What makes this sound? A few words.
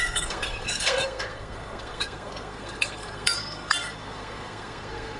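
engine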